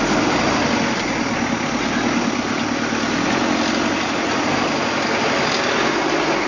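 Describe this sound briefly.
Engine of a modified Toyota Hilux 4x4 pickup running steadily as the truck crawls slowly up a rocky dirt track.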